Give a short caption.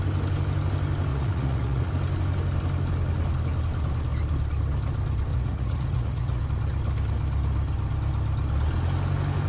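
Single-engine light aircraft's piston engine and propeller running steadily at low taxi power, heard from inside the cockpit.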